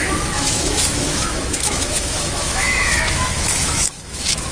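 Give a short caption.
A crow cawing.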